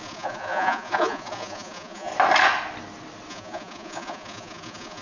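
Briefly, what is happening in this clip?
A hard black plastic knife sheath handled on a wooden tabletop: a couple of short scrapes and rattles.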